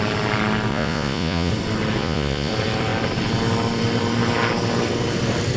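AutoGyro Calidus autogyro in flight: its four-cylinder Rotax engine driving the pusher propeller, a steady, even drone.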